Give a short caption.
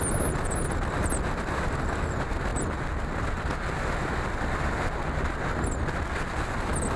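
A car driving at a steady speed: a continuous rumble of engine and road noise that holds even throughout.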